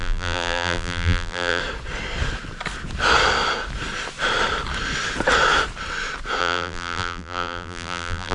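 A skier's heavy, rapid breathing close to the microphone, about two breaths a second, while skiing through powder.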